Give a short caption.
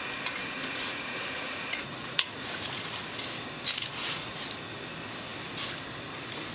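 Food sizzling in a hot pan as it is stir-fried, with a few sharp knocks of a utensil against the pan.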